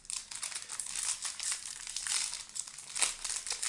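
Plastic foil wrapper of a Topps baseball card pack crinkling and crackling as hands tear it open and peel it off the cards.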